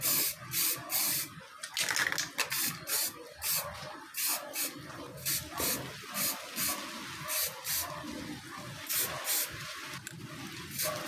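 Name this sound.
spray can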